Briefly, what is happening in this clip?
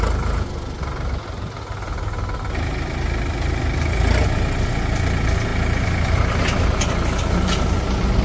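Heavy diesel engine running steadily, with a few short knocks during it.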